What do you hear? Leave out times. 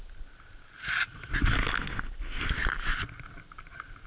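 Irregular rustling, scuffing and knocking of a person moving on foot through brush while stalking.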